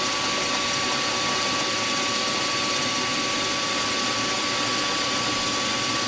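Milling machine spindle running steadily with a constant high whine, while a 6 mm end mill is fed straight down into a metal carburettor body, used like a drill rather than side-cutting.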